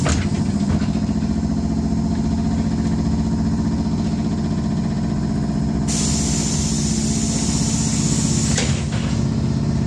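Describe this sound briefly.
Ride noise inside a VMZ-5298.01 trolleybus under way: a steady hum from the drive and road.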